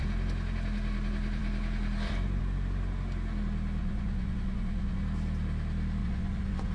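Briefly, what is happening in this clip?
Nissan Silvia S14 engine idling steadily, heard from inside the cabin.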